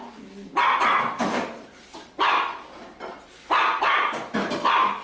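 A dog barking repeatedly, about half a dozen sharp barks at uneven gaps of half a second to a second.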